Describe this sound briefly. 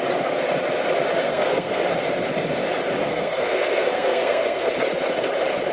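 Small LEGO electric motor driving a plastic LEGO Technic Walschaerts valve-gear linkage and wheels, running steadily with an even mechanical whir and rattle.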